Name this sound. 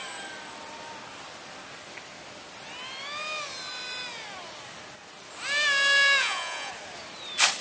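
RC airplane motor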